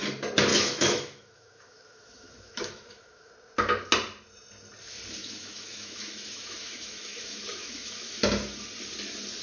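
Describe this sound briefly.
A kitchen tap running into a stainless-steel sink while a plate is washed.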